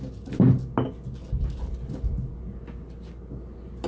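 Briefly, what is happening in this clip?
Stone pestle grinding and knocking against a volcanic-stone molcajete as guaje is mashed.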